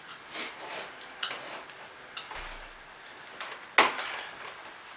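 Scattered light clicks and knocks from a PVC pipe push pole being handled and regripped, with one sharp click about four seconds in.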